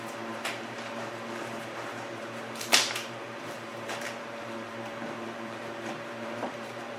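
Squeegee working a vinyl wrap onto a car door: scattered short taps and scrapes, the sharpest about two and a half seconds in, over a steady hum.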